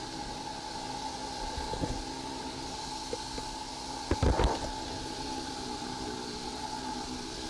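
High-pressure sewer jetter running steadily, a constant engine-and-pump drone with a hiss, while its hose works in the drain line. A short cluster of loud knocks about four seconds in.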